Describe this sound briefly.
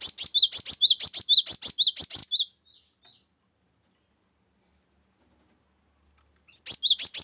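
Cinereous tit (gelatik batu) singing.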